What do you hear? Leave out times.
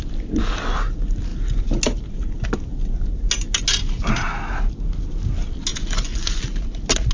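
Scattered metallic clinks and rattles from a steel clip fish stringer and fish-grip pliers being handled as a fish is put on the stringer, over a steady low rumble.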